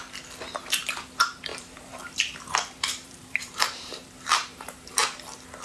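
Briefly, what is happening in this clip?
Close-miked eating: a person biting and chewing crunchy chili-pickled food.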